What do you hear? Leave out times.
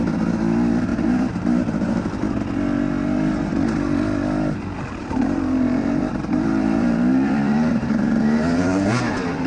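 2019 KTM 250XC two-stroke dirt bike engine revving up and down repeatedly as the bike is ridden through tight trail turns.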